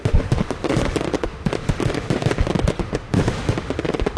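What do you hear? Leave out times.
Fireworks display: a rapid run of bangs from aerial shells bursting overhead, with crackling between them.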